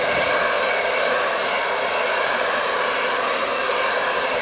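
Hand-held hair dryer running steadily, blowing wet acrylic paint across a canvas: an even, unbroken rush of air.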